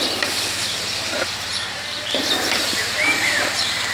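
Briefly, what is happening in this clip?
Metal spatula scraping and knocking against a large metal cooking pan as rice and chickpeas are stirred and turned, in irregular strokes. Birds chirp a few times in the background.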